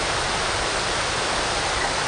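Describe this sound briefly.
Large fountain's water falling from a raised basin into the pool below, a steady, unbroken hiss of splashing water.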